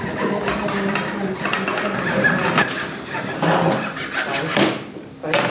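Indistinct voices with rubbing and scraping handling noises and small clicks, and two sharp clicks near the end.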